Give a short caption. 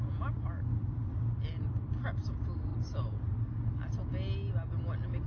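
Steady low road and engine rumble inside a moving car's cabin, with faint talking now and then.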